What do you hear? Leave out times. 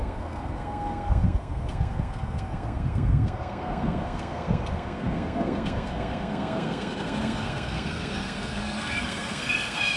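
Outdoor street ambience.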